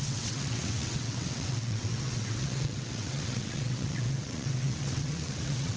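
A loud, steady low rumble throughout, with no clear rhythm or change.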